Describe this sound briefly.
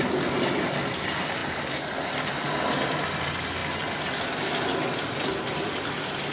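Model railway freight train rolling past along the track: a steady rushing noise of the wagons' wheels on the rails with a faint low hum.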